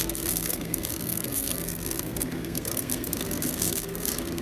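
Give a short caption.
Metallised plastic snack wrapper crinkling and crackling as it is torn open by hand.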